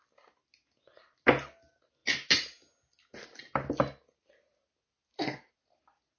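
A metal fork knocking and scraping against a plastic divided plate: a handful of short, sharp clatters spread a second or so apart.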